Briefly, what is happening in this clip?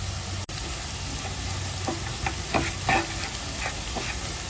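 Chopped onion frying in oil in a nonstick pan, sizzling while a spatula stirs and scrapes it with frequent clicks and taps.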